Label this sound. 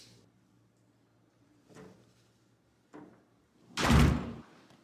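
door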